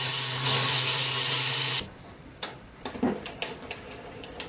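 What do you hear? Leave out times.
Wood lathe running with sandpaper hissing against the spinning wooden handle over a steady motor hum.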